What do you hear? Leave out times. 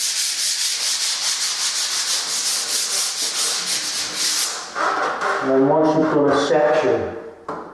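Hand sanding a bare plaster wall, stripped of its wallpaper, with a folded sheet of sandpaper.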